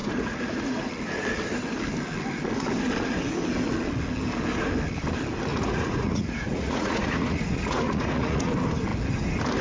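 Mountain bike rolling fast down a dry dirt trail: a steady rush of tyre noise on dirt and wind on the microphone, with the bike rattling and knocking over bumps, the knocks louder and more frequent in the second half.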